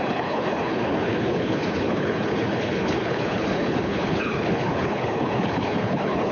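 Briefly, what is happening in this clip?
Freight train cars rolling past close by: steel wheels running on the rails in a steady, loud noise that does not change for the whole stretch.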